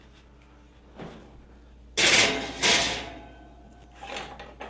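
Metal sheet pan being slid onto a lower oven rack: two loud metal-on-metal clatters about two seconds in, with a short ring after them, then a lighter clunk near the end.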